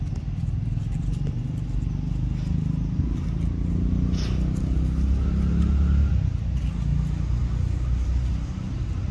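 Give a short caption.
A motor vehicle passing.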